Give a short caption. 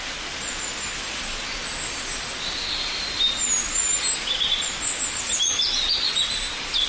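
Small birds chirping and twittering.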